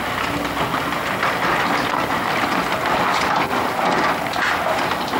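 Pedal-driven bicycle water pump (veleropompe) being pedaled over a well: its chain and pump linkage clatter with repeated irregular knocks, a few louder ones in the middle.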